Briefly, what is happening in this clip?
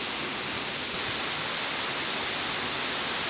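Heavy rain falling steadily on roofs and a flooded street, a dense even hiss.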